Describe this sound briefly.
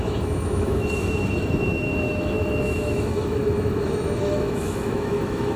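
Washington Metro Red Line train pulling into a station platform and slowing to a stop.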